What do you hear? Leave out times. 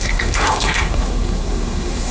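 Sterile water trickling and dripping from a squeezed packet into the water seal chamber of an Atrium Oasis chest drain, with many small irregular drips, as the water seal is filled during setup.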